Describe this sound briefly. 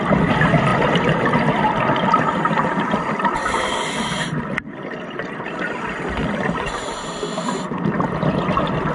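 Scuba diver breathing through an open-circuit regulator underwater.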